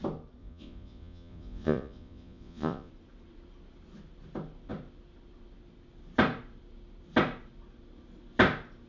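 Irregular hard knocks and clunks of things being handled on a kitchen counter, about nine of them, the loudest three in the second half.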